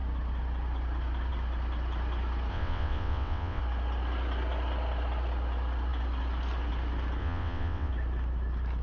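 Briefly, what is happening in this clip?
Semi truck's diesel engine idling close by, a loud, steady low drone.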